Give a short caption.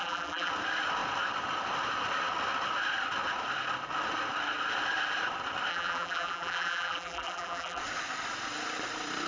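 Trail motorbike running along a rutted muddy lane, heard muffled under a steady rattle and rush of wind.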